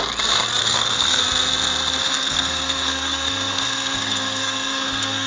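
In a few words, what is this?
blender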